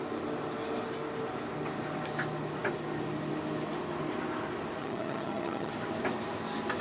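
Heritage Blauwe Tram motor car A 327 running along the track, heard from its front cab: a steady hum from its motors over the rumble of the wheels, with a few sharp clicks as the wheels pass rail joints.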